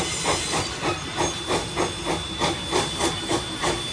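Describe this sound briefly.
Jeddo Coal Co. No. 85 steam locomotive working toward the listener.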